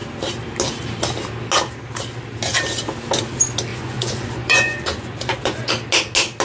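Metal spatula stirring a crumbly semolina-coconut mixture in a stainless steel kadhai, with irregular clinks and scrapes against the pan that come faster and louder in the second half. A steady low hum runs underneath.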